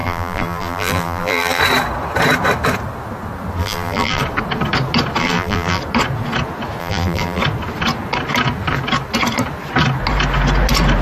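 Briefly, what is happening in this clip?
Steel bearing puller being handled and fitted over a shaft: irregular metallic clinks, clicks and short scrapes as its legs, washer and bolt knock against the shaft and the ball bearing.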